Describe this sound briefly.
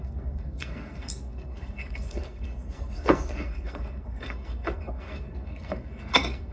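Close-up eating sounds from braised mackerel and kimchi: chewing and mouth smacks with scattered short clicks, a few of them sharp and loud, over a steady low hum.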